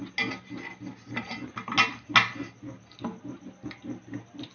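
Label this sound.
steel bowl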